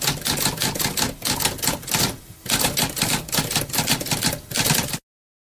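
Typewriter keys typing in a rapid run of clicks, with a brief pause about halfway, stopping a little after four and a half seconds in.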